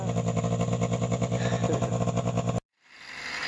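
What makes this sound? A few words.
snowmobile engine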